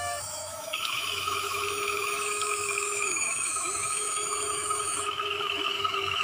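Electric motors and gears of remote-control excavators, a Huina 1593 among them, whining steadily while the arms move. The whine gets louder about a second in, and its pitch dips briefly about three seconds in.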